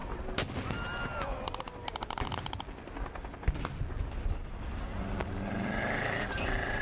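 Blank gunfire from a mock battle: single shots and a short rapid machine-gun burst about one and a half seconds in. In the second half, a military vehicle's engine runs steadily.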